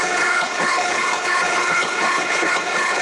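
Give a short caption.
Hydraulic forging press cycling automatically: the pump whines steadily while the ram strokes down onto a glowing hot bar again and again in a quick, regular rhythm of knocks.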